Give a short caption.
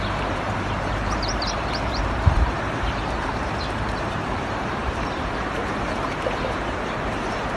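Steady rushing noise of floodwater flowing through a street.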